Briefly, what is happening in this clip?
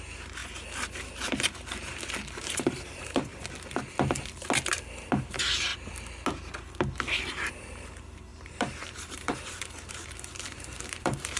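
Hands kneading and stretching fluffy slime in a bowl: irregular wet squelches, pops and crackles.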